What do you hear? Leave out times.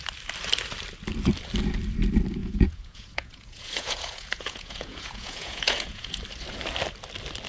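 Dry forest leaf litter rustling and crunching in irregular bursts.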